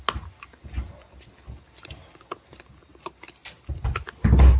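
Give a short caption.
A dog gnawing and chewing a piece of dried beef liver jerky: irregular crunching clicks of teeth on the tough jerky.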